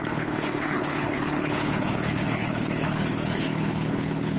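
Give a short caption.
Ford F-450's 7.3 Power Stroke turbodiesel with a Banks turbo idling with a steady high turbo whistle.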